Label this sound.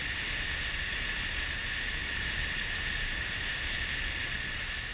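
motorbike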